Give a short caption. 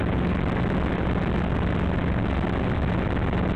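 Light helicopter's engine and rotor running at takeoff power, heard loud and steady from inside the cockpit as it lifts off and climbs.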